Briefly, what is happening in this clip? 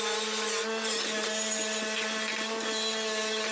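Bench grinder motor running with a steady hum while cast aluminium bronze is pressed against its spinning wheel, adding a rough hissing grind that shifts as the metal is moved about.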